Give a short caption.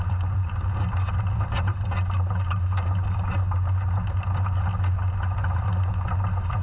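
Underwater noise around a scallop survey dredge being towed over the seabed: a loud, steady low hum with scattered clicks and ticks throughout.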